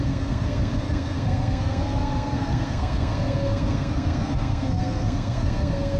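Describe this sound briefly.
Steady airflow rushing over an LS7-WL glider's canopy, heard inside the cockpit, with a faint tone that slowly rises and falls in pitch.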